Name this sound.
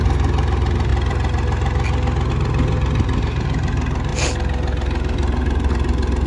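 tractor engine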